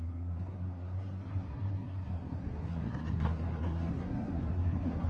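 Outdoor town-street ambience: a low, steady rumble that slowly grows louder, with a few faint clicks about halfway through.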